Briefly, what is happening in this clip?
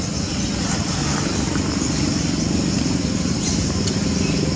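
A motor engine running steadily, its drone slowly growing louder, over a steady high buzz.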